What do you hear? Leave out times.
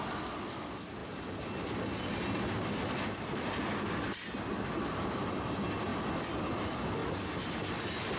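Freight train of tank cars rolling past close by: steady wheel-on-rail noise, with a thin wheel squeal that fades in and out several times.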